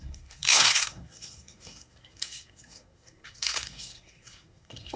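A folded tripod dolly being handled and worked open on a tabletop. There is a loud scraping rasp about a second in, then several shorter scrapes and clicks from its metal and plastic parts.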